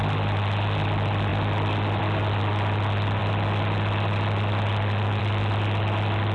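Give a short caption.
Motor scooter engine running steadily under way, heard from on board as a loud, even drone.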